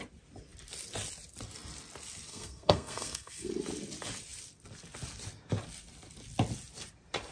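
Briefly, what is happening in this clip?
Hands kneading a soft, oily mayonnaise dough on a tabletop: quiet kneading sounds broken by a few short knocks as the dough is pressed against the table.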